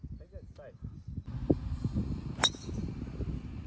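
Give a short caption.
A golf driver striking a ball off the tee.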